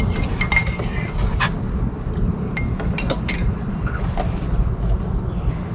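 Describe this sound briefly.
Steady high-pitched insect chorus, with scattered sharp clinks of spoons against bowls and cups.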